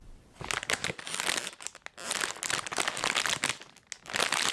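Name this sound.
crinkling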